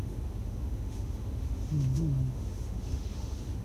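Steady low rumble of an idling vehicle engine heard from inside the cabin. A brief low voiced hum about halfway through.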